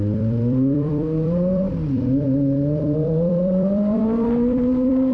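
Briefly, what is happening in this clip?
Kawasaki sport bike's engine through its noisy exhaust, accelerating.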